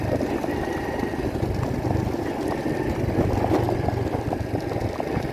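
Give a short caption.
A motor vehicle's engine running steadily while on the move, with a faint high whine and a few sharp knocks.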